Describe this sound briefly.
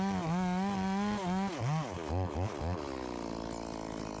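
Two-stroke Stihl chainsaw idling between bursts of high revving while cutting up a coconut palm trunk.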